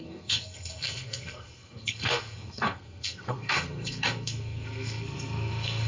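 Spoon and utensils clinking against ceramic bowls and plates: a handful of sharp clinks, with a low hum growing louder near the end.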